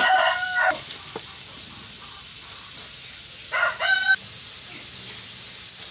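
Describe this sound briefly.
Food frying and sizzling in a wok over a wood fire while it is stirred and scraped with a metal spatula.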